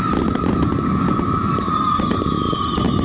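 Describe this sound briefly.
Firework cakes firing in a dense, continuous barrage of rapid pops and crackles.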